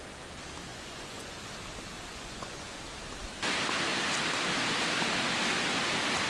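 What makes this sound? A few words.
river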